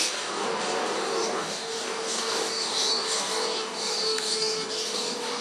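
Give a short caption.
Outdoor ambience of birds chirping over a steady low drone that sinks slightly in pitch.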